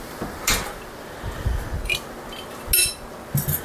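Glass and metal kitchen clinks: a sharp knock about a second in and a louder one near three seconds, as an empty glass canning jar is handled and set down on the counter, followed by a few light clicks.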